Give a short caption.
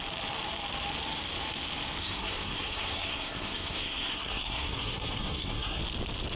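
Wind buffeting the microphone and mountain bike tyres rolling and crackling over a dirt path, picked up by a camera on a moving bike.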